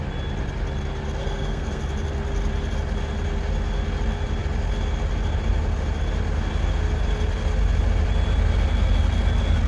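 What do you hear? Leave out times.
Steady low drone of engine and road noise from a vehicle moving at highway speed, with a faint high whine held throughout.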